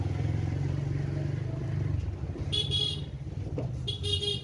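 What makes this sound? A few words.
motorcycle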